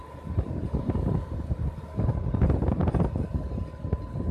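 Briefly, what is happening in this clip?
A BC404 40 hp diesel tractor's engine running steadily while it pulls a plough through the soil.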